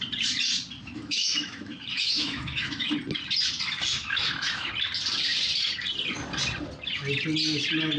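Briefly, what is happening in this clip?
A shed full of caged aviary birds, among them Java sparrows, chirping and squawking in a dense, high-pitched chatter that never lets up. There are a few short knocks from handling.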